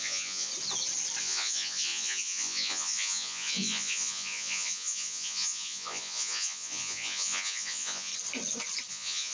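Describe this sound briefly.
Gram-flour-battered kebab skewers deep-frying in hot oil in a wok.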